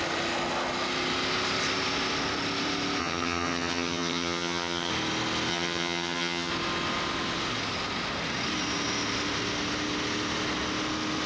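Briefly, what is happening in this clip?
Royal Enfield Interceptor 650's parallel-twin engine running while riding on the road, with a steady rush of wind and road noise.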